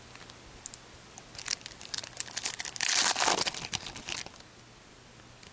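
Plastic foil wrapper of a 2007-08 Fleer Ultra hockey card pack being torn open and crinkled. Scattered crackles build into one loud burst of tearing about three seconds in, then stop about a second and a half later.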